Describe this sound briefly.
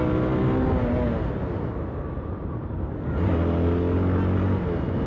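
Motorcycle engine accelerating.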